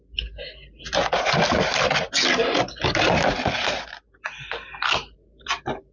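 Thin clear plastic takeaway container crinkling and crackling as it is picked up and handled, with its lid clicking. A dense stretch of crackling starts about a second in and lasts about three seconds, followed by a few separate sharp clicks.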